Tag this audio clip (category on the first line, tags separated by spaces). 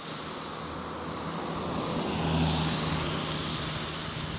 Sound effects > Vehicles
automobile car vehicle